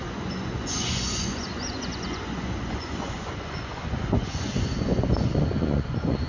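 exo commuter train (ALP45-DP locomotive with cab car) rolling past on the rails: a steady low rumble with two brief bursts of high hiss, about a second in and again around three to four seconds in.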